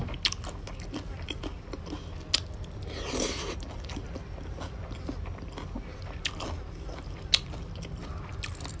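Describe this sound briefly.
Close-up eating sounds of a man chewing mouthfuls of raw salmon salad with raw vegetables.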